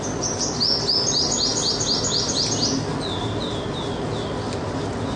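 Purple sunbird singing: a quick run of about a dozen high, sharply falling notes lasting about three seconds, trailing off into a few softer, spaced notes.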